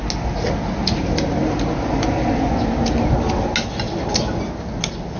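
Eating at the table: chewing, with scattered light clicks of a spoon against the bowl, over a steady low background rumble.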